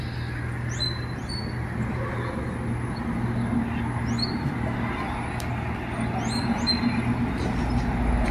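Scattered short, high chirps of small birds over a steady low hum.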